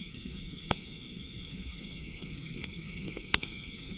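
A steady, high-pitched chorus of night insects, with a few sharp clicks as camping gear is handled inside a tent, about a second in and again near the end.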